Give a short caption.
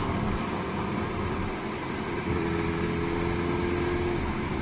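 Motorcycle engine heard from the rider's own bike while riding in traffic, its pitch climbing and dropping back again and again as it accelerates and shifts through the gears, over a steady rush of wind and road noise.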